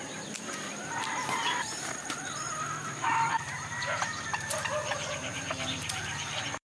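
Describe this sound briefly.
Backyard chickens clucking, with a rooster crowing and other birds calling.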